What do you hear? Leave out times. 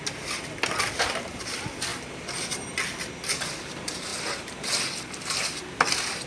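Steel trowels scraping and spreading wet cement mortar on top of a brick wall.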